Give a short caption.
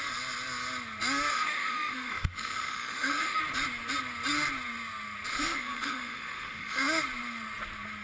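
Dirt bike engine revving up and down as the bike is ridden over a dirt track, its pitch rising and dropping again and again.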